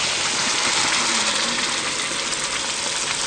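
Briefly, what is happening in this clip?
Ground masala paste poured into hot oil in an iron kadai, setting off a loud sizzle that starts suddenly and slowly dies down as the paste spreads.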